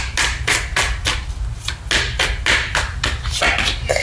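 A deck of tarot cards being shuffled in the hands: a series of soft, irregular card slaps and clicks, about three a second.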